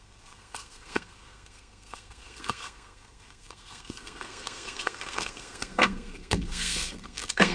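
Cards in clear plastic sleeves handled and shuffled by hand: a few light clicks and crinkles at first, building to a louder rustle of cards sliding near the end.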